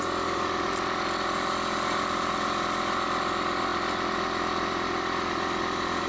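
Air compressor running steadily while a trailer tire is aired up.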